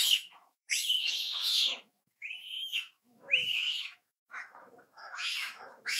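Macaques calling: a string of short high-pitched squeaks and chirps, about one a second, some rising and falling in pitch.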